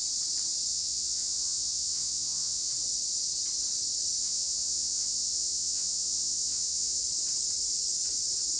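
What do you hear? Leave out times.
A steady, high-pitched chorus of insects that does not let up, with a few faint clicks and taps beneath it.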